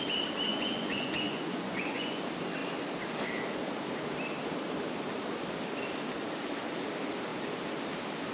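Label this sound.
bird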